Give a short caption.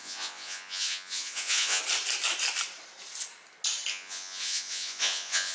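Food preparation with glass bowls: a wooden spoon scraping and clinking in a glass bowl as drained tuna is mixed with mayonnaise, with scattered knocks of utensils and a steel mesh sieve against the bowls.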